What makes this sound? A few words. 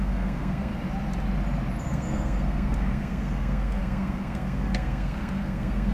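background hum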